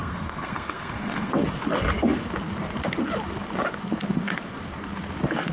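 Common warthog grazing close by: irregular tearing and snapping of grass, starting about one and a half seconds in, with sharp clicks over a faint steady hiss.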